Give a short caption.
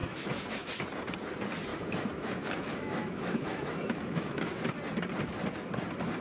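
The 1979 replica of Stephenson's Rocket steam locomotive on the move, heard from its footplate: a steady rumble with the wheels clicking over the rail joints.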